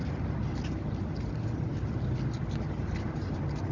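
Steady low rumble of city street traffic mixed with wind buffeting a phone microphone, with a few faint clicks of the phone being handled.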